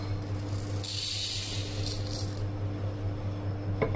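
Roasted urad dal poured from a steel pan onto a steel plate: a rush of hard grains rattling and sliding on the metal for about a second and a half, starting about a second in.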